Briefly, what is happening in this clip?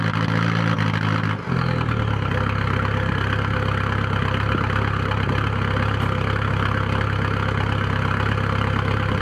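1997 Volkswagen Passat 1.9 TDI four-cylinder turbodiesel idling roughly, heard at the tailpipe.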